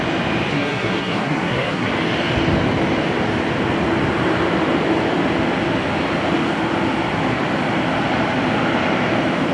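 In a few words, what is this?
jet airliner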